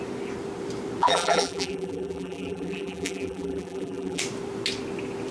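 Metal clinks and clicks from racquet-stringing tools and clamps: a loud jangling cluster about a second in, then two sharp clicks near the end, over a steady low hum.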